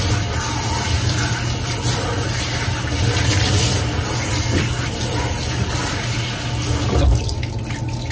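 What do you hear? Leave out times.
Kitchen tap running into a stainless steel sink while the sink is scrubbed with a cloth.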